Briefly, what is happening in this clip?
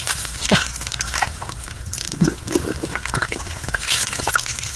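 Bare hands squelching and scooping through wet mud and shallow muddy water, with a steady trickle, scattered wet clicks and slaps, and a few short sucking squelches.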